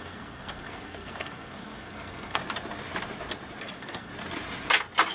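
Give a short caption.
Hard plastic of a 2006 Ford F-150 instrument cluster being handled and pried at.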